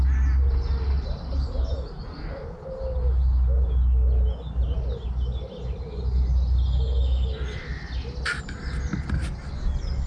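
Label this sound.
bird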